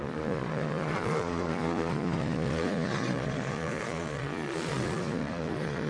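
A vehicle passing close by: a steady engine or motor hum that swells and then fades, with a brief hiss about four and a half seconds in.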